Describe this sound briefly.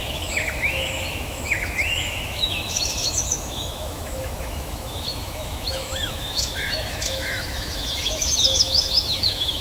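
Small birds chirping and singing, with quick high trills and short chirps coming and going throughout over a steady low background rumble.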